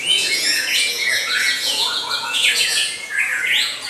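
White-rumped shamas singing: a dense, unbroken stream of quick whistled phrases, chatter and harsh notes, several birds overlapping.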